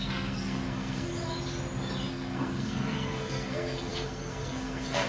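Small birds chirping, with short high calls scattered throughout and one sharper call about five seconds in, over low sustained tones that shift in pitch every second or so.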